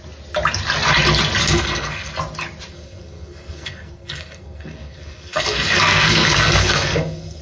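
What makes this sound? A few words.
sponge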